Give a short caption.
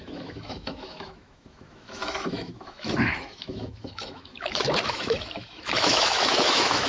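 A river hoop net with a catfish in it being hauled out of the water into an aluminum jon boat.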